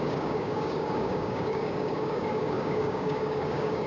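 Running noise of a historic SBB BDe 4/4 electric railcar climbing under power, heard from its driver's cab: a steady rolling noise of wheels on rail with a steady electric hum over it.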